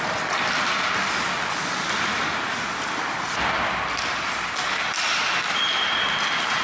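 Hockey skates scraping and carving across rink ice, with a few sharp clacks of stick on puck.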